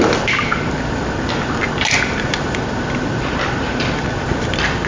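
Raw eggs being cracked into a ceramic mixing bowl: a sharp crack at the start and another about two seconds in, with lighter taps and clicks between.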